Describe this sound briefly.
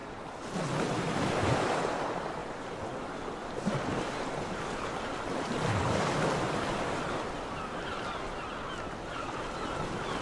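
Sea surf washing onto the shore.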